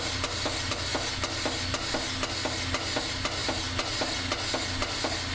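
HDAS-4 air-operated sheet metal shrinker working an aluminum flange, its jaws clicking in a steady, even run.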